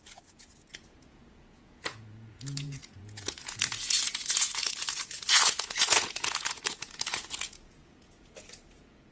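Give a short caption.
A Pokémon booster pack's foil wrapper being torn open and crinkled by hand.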